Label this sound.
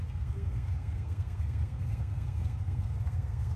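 car engine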